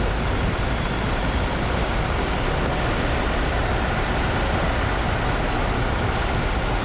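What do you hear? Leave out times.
Steady running noise of a vehicle driving along a wet sand beach: engine and tyre rumble mixed with wind.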